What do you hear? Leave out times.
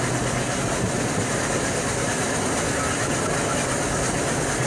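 Passenger train running on the rails, a steady rumble and rush.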